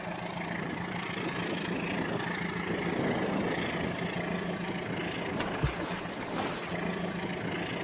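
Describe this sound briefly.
Battery-powered toy train running on its track with a motor hum.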